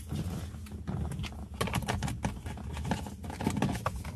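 Light clicks and rustling of hands working on the wiring connectors at the steering wheel hub, with a sharper click shortly before the end and a loud click at the very end.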